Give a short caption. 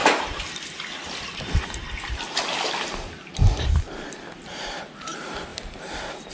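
A hooked crappie splashing at the water's surface as it is reeled in and swung out of the water, with two low thumps.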